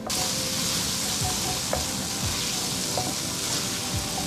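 Chopped tomatoes, onions and turmeric frying in hot oil in a stainless steel sauté pan: a loud steady sizzle that starts suddenly just after the start. A wooden spoon stirs them, with a few light knocks against the pan.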